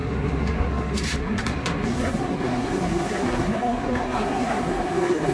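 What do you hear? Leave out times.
Diesel railcar running along the line, heard from the driver's cab: a steady engine and transmission hum over wheel-on-rail rumble.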